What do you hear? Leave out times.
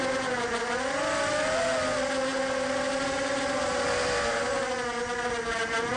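ZMR250 racing quadcopter's brushless motors and KingKong 5040 propellers whining, heard close up from the onboard camera. The pitch dips and climbs again several times as the throttle changes, over a hiss of rushing air.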